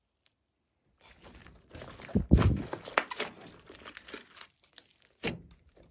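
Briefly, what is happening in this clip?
Slime being squeezed, stretched and kneaded by hand: sticky squelches with irregular crackling pops.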